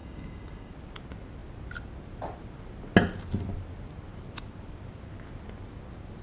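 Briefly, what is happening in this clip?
Small plastic electrical parts and wires being handled on a table, making scattered light clicks and ticks.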